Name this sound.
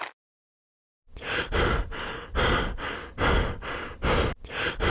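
panting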